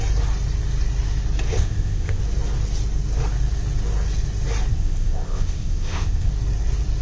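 Spatula stirring and scraping prawns through thick masala gravy in a nonstick pan, with short scraping strokes every second or so and a light sizzle, over a steady low hum.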